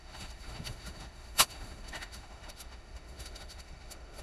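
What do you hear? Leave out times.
Plastic dash trim and connectors of a Ford F-550 being handled and fitted back into place, giving scattered clicks and knocks, with keys jingling on the ring hanging from the ignition.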